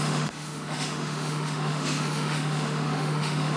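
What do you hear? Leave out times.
Steady low machine hum inside a sleeper train carriage, with scattered light knocks and rustles as bedding is handled on the bunks.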